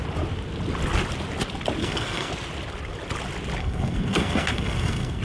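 Water churning and splashing against a fishing boat's hull as a hooked tuna thrashes at the surface alongside, over the low rumble of the boat's engine. A few sharp splashes or knocks stand out about four and a half seconds in.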